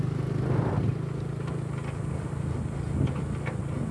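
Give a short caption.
A small motor vehicle's engine running steadily while travelling along a road.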